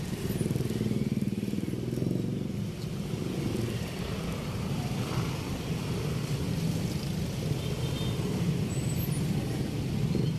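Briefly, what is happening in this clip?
Road traffic: vehicle engines running in a steady low rumble.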